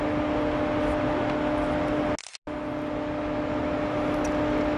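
Steady machinery hum in a large industrial hall, with a constant low tone over a noisy drone. It cuts out briefly about two and a half seconds in, then resumes unchanged.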